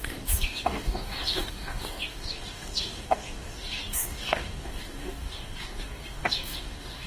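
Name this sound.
spray can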